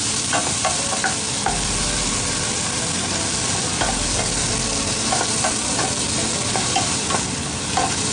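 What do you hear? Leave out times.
Onions, garlic, ginger and tomatoes sizzling in oil in a stainless steel pot, with a utensil clicking and scraping against the pot as they are stirred.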